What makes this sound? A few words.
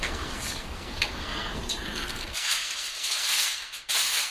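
aluminium foil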